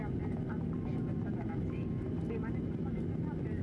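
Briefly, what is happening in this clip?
Cabin noise of a jet airliner taxiing after landing: a loud, steady hum of the jet engines at taxi power, heard from a window seat beside the engine. Passengers' voices murmur underneath.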